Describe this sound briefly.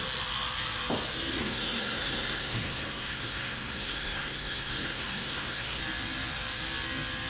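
Electric toothbrush buzzing steadily while someone brushes their teeth.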